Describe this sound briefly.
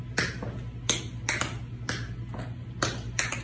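Metal taps on patent-leather tap shoes striking a hard floor.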